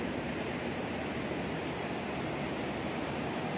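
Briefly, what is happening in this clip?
Steady rush of a waterfall and whitewater rapids.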